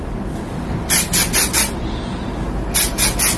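Aerosol texturizing hair spray (Drybar Triple Sec) sprayed in quick short bursts: a cluster of four or five hissing puffs about half a second in, then three or four more about two and a half seconds in.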